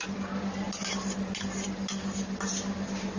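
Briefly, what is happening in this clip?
Metal spoon clinking and scraping against a metal cooking pot while yogurt and cream are stirred into chicken pieces.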